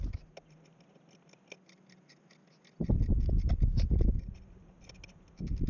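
Small irregular metal clicks and ticks of hand tools working on a push mower's engine while the carburetor is being taken off. Three low rumbling gusts of wind on the microphone are louder, one at the start, one in the middle and one near the end.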